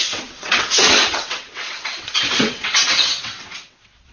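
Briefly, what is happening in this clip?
A cat on top of a tall cabinet yowling and scrabbling as it climbs down its side.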